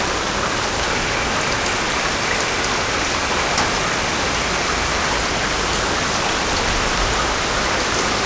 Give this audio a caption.
Soundscapes > Nature
Rain at the House of Writers in Tarusa, Kaluga Region
wind, thunder, storm, nature, weather, rain, field-recording